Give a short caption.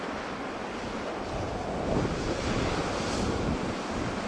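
Ocean surf breaking and washing on a beach in continuous swells, with wind buffeting the microphone in irregular low rumbling gusts.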